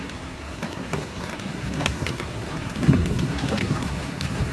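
Hail and heavy rain falling on a road and grass: a steady hiss dotted with sharp clicks of hailstones striking, with a louder low thump about three seconds in.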